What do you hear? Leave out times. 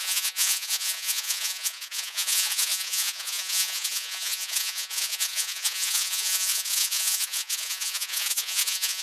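Wind rushing over the microphone of a camera riding on a fast-moving electric unicycle: a faint, steady, crackly hiss with no low end.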